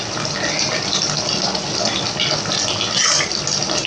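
Chicken stew simmering in a pot, faint scattered bubbling pops, with a brief louder scrape about three seconds in.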